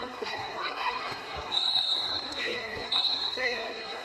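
Spectators chattering in a large, echoing sports hall during a wushu bout, with dull thumps of blows and footfalls on the mat. Two short, steady high whistle blasts come about two and three seconds in.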